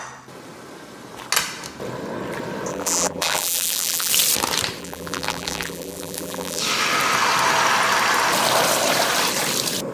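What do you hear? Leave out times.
Kitchen cooking sounds.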